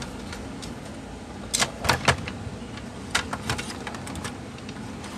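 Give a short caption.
Irregular sharp clicks and clacks of plastic and metal laptop parts being handled, as the optical drive in its metal caddy is fitted into the laptop's drive bay.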